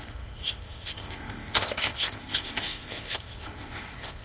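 Hands working the ABS sensor wire and its plastic retaining clips into place: scattered light clicks and rubbing, sharpest about two seconds in, over a steady low hum.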